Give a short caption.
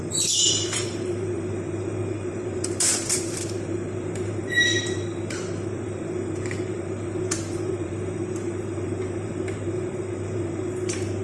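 Aluminium foil crinkling and rustling as pieces of marinated chicken are laid on it.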